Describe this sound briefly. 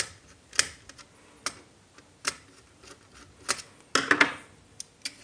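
Screwdriver tightening the brass terminal screws of modular switches on a plastic switch board as the phase wire is fastened to their input terminals: irregular small clicks and ticks of metal on screw and plastic.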